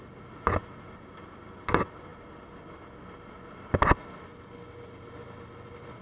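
Muffled steady cabin noise of a jump aircraft, broken by several short sharp knocks; the loudest is a double knock about halfway through.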